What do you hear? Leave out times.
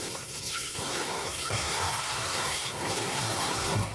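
Faucet spray hissing onto a stainless steel pot in a stainless steel sink as the pot is rinsed, with a few sharp metallic knocks as it is turned.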